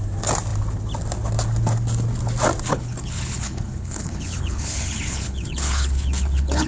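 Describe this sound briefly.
Young broiler chickens peeping in short, high, falling cheeps, mostly in twos and threes, with a few knocks and rustles.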